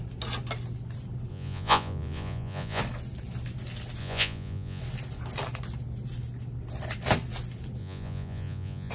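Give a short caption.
Gloved hands working orchid bark potting mix around a plant in a plastic pot.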